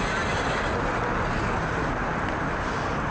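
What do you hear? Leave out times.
Steady road noise heard while cycling through city traffic: a dense rumble and hiss of wind on the microphone and passing cars.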